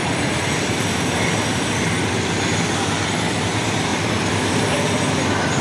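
A steady, unchanging mechanical din: a low engine-like hum under a constant rushing noise, with no distinct knocks or passes.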